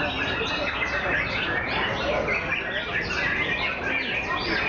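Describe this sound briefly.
Many white-rumped shamas singing at once: a dense, unbroken chorus of overlapping whistles and quick phrases.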